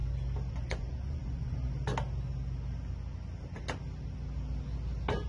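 Zero-turn mower's small engine running with a steady low hum, with four sharp clicks spaced a second or more apart as the throttle control lever is worked.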